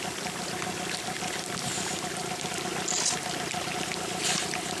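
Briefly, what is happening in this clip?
Boat engine running steadily at idle, a low even hum, with a few light water splashes.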